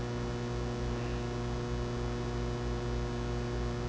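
Steady electrical mains hum: a low, unchanging buzz with evenly spaced overtones.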